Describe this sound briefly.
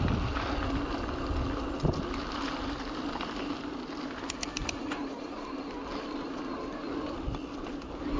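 Wind buffeting the microphone while riding a mountain e-bike on a trail, with scattered knocks and a steady low hum.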